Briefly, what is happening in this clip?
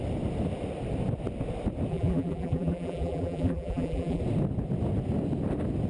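Loud, steady wind buffeting the microphone of a camera moving fast downhill, mixed with the roar of longboard wheels rolling on asphalt.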